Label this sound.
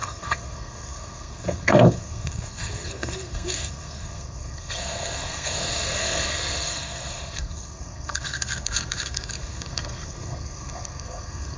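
cordless drill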